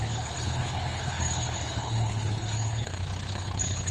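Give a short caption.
John Deere 5210 tractor's three-cylinder diesel engine running under load while it pulls a tine cultivator through the soil.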